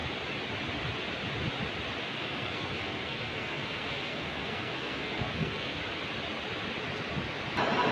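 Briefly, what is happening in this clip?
Steady rushing background noise with a low rumble and no speech.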